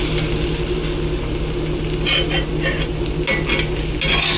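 Pancake batter sizzling in melted butter on a dosa pan, a steady hiss with crackling that picks up about halfway through. A few sharp clicks in the second half come from a metal spatula touching the pan.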